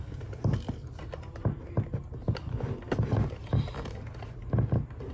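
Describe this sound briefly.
Irregular small plastic clicks and knocks, about a dozen, as the plastic cassette door of a Cricket talking doll is pushed and tapped against the doll's back while being worked onto its hinges.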